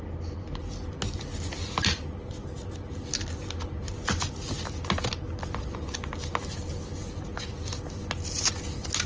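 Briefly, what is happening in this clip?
A stick pack of Hi-Chew candy being torn open and a piece unwrapped from its paper wrapper: a run of crinkles, rips and sharp clicks.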